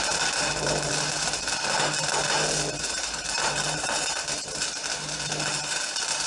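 Wire-feed (MIG) welder crackling steadily as it lays a bead on steel plate, with a low hum from the welder coming and going in short stretches.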